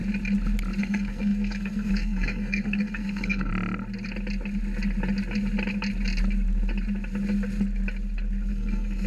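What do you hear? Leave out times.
Cyclone no-till manure injector in operation, its toothed 24-inch coulter blade cutting through soil and corn stubble up close, over a steady machine drone and constant clatter.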